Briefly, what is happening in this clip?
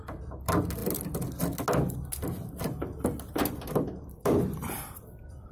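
A blade scraping and prying at the rusted-out sill of a UAZ body, with thick body filler cracking and flaking off the rotted metal.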